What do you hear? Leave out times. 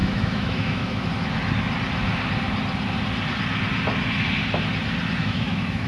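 Combine harvester working across the field while cutting oilseed rape, heard from a distance as a steady low rumble with a light hiss above it.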